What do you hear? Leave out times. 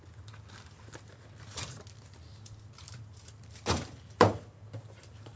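Cardboard trading-card boxes being torn open and their wrapped card packs pulled out and set down: scattered short tearing and crinkling sounds with light thumps.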